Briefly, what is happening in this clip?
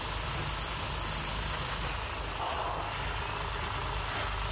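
High-pressure car-wash pump running steadily with a pulsing low drone, under the continuous hiss of its water jet spraying a van's wheel and wheel arch.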